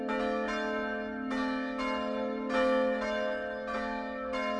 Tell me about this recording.
The Corbais bells, recorded inside the tower.